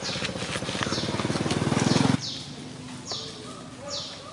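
Birds calling outdoors, one repeating a high, downward-sweeping call about once a second, with lower chirps in the second half. Under them, a low, fast-pulsing motor sound grows louder and cuts off abruptly about two and a half seconds in.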